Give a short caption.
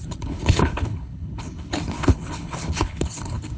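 A foil Pokémon card booster pack being torn open.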